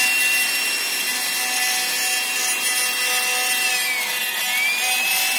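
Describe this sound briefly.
High-speed CNC router spindle whining steadily while a fine carving bit cuts a relief into MDF, with the hiss of the cut under it. The whine dips briefly in pitch and comes back up a few times.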